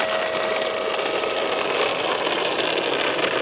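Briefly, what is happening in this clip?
Electric motor and propeller of a Mentor RC trainer plane running with a steady whine over a rushing noise.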